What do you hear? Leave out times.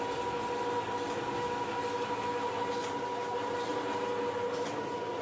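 Charcoal briquette screw extruder running steadily under load, its electric motor and gearbox giving a constant whine of two held tones over mechanical rumble.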